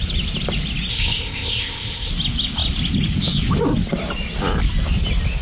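Small birds chirping in quick trills, over a low rumble, with a few short knocks about four seconds in.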